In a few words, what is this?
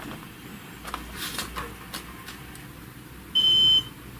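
multimeter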